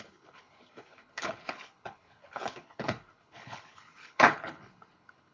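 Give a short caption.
Football trading card packs and cards being handled: irregular clicks, taps and short rustles as packs are opened and cards are slid and flicked.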